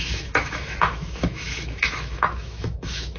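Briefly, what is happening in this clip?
Scored cardstock being accordion-folded and creased by hand: paper rubbing and sliding, with a few sharp crackling snaps as the folds are pressed down.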